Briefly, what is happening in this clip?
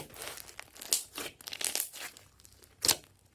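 Hands kneading and pressing thick, glossy glitter slime: wet squishing with irregular sharp pops and crackles as air pockets in the slime are squeezed out.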